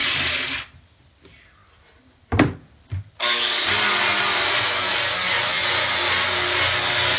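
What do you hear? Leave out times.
Right-angle power sander with a sanding disc running against a wooden bourbon barrel head: a steady high motor whine over the rasp of the disc on the wood.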